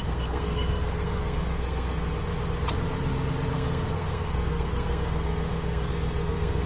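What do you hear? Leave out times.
Truck engine idling just after starting.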